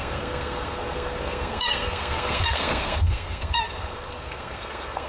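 A few short honking bird calls, about a second apart, over steady outdoor background noise, with low rumbles of wind on the microphone about two and a half seconds in.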